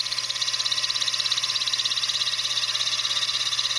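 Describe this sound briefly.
Drill press running with a hole saw: a steady motor hum.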